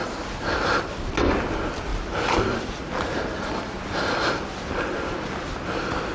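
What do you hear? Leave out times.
A man breathing hard, out of breath, close to the microphone while walking, with regular footsteps on stone paving.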